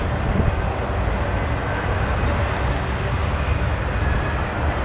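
CN freight train's container cars rolling past, a steady low rumble of wheels on rail.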